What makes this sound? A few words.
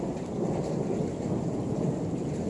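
thunder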